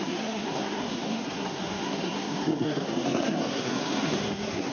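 Waterfall rushing: a steady, even hiss of falling water heard from some distance.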